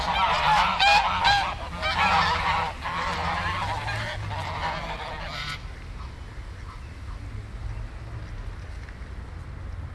frankfurt, untermainkai, schwäne an der promenade
schwäne am nachmittag an fussgängerpromenande am main
soundmap nrw: social ambiences/ listen to the people - in & outdoor nearfield recordings